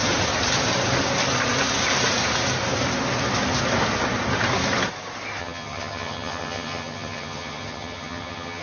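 Heavy engine running loud and rough with rattling noise; almost five seconds in it cuts off abruptly to a quieter, steady low engine hum, which drops again near the end.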